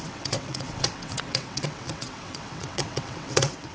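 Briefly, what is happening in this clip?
Irregular small clicks and taps of a tool and fingertips on the plastic housing and internal panel of an LG Nexus 5 smartphone as its upper panel is worked loose during disassembly.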